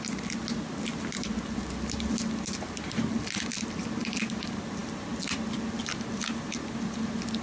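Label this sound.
plastic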